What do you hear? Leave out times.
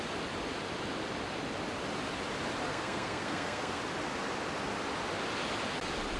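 Ocean surf breaking on the beach.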